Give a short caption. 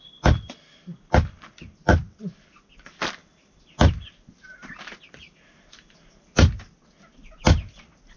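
Chopping with a knife on a board.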